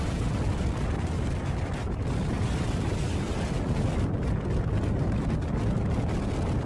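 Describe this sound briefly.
Strong sandstorm wind blowing over the microphone: a loud, steady rush with heavy low buffeting.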